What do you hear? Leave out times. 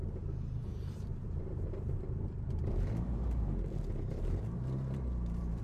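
Turbocharged 2.4-litre four-cylinder engine of a Dodge Neon SRT-4, heard from inside the cabin, running low and steady.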